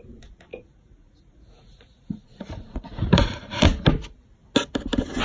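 Handling noise on a phone's microphone: a few faint ticks, then scraping, rubbing and several knocks as the phone is picked up from the surface it lay on, the loudest knocks about two and a half and three and a half seconds in.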